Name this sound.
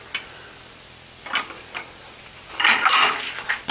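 file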